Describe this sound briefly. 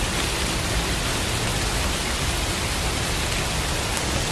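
A steady, even hiss with a low rumble underneath, unchanging throughout.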